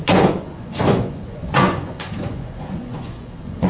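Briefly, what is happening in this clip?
A string of irregular knocks and thumps, about nine in all.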